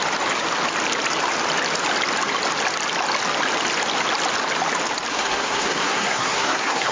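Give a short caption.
Steady rushing, trickling water like a flowing stream, even and unbroken.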